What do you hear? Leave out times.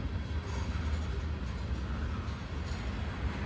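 Freight cars of a manifest train rolling past with a steady low rumble of wheels on rail.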